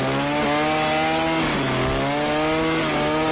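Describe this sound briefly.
BCH 400T petrol brush cutter running at high revs while its line head trims grass. The engine note dips and recovers several times.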